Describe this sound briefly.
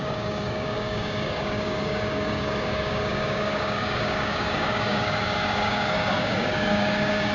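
Radio-controlled scale model of an Ecureuil AS-350 helicopter flying: a steady whine of its drive and main rotor, growing louder as it comes close.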